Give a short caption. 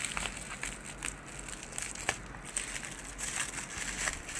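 Plastic bubble wrap crinkling and rustling as hands pull and unwrap it.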